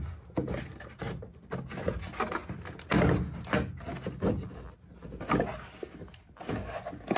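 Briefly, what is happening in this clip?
Plastic housing of a GMC Sierra power side mirror being unscrewed and pried apart by hand: sharp plastic clicks and knocks over rubbing and rattling of the parts.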